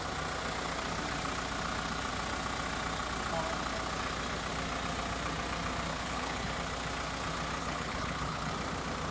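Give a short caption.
Mitsubishi Rosa bus's 4M51 four-cylinder diesel engine idling steadily.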